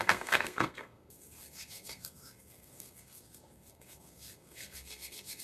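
Hands rubbing together to spread hand sanitizer over the palms: soft, quick, rhythmic swishing of skin on skin.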